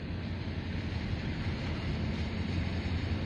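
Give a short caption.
Steady low engine rumble of a large ship in the harbour, carrying across the water.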